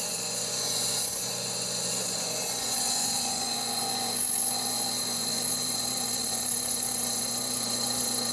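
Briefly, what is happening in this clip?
J.A. Fay & Egan drill press fitted with a hollow-chisel mortising attachment, running with a steady motor hum while its square chisel and auger bore into a wooden board with a rasping cutting noise.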